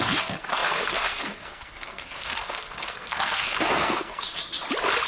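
Shallow swamp water splashing and sloshing in a few irregular bursts, as someone wades through it.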